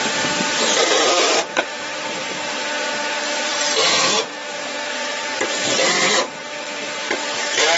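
Cordless impact driver sinking construction screws into stacked pressure-treated lumber. It runs in four short bursts, the first the longest, with a few light clicks between them.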